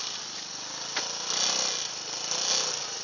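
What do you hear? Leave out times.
Small engine of a homemade all-wheel-drive Leshy 2x2M motorcycle running as it is ridden through deep snow, buzzing steadily and rising and falling with the throttle.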